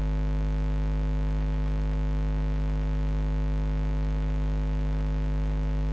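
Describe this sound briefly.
Steady electrical mains hum with a buzzy stack of overtones, picked up in the recording's audio chain.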